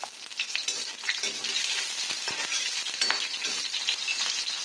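Garlic cloves with cumin and fenugreek seeds sizzling in hot mustard oil in an iron kadhai: a steady frying hiss with scattered crackling pops.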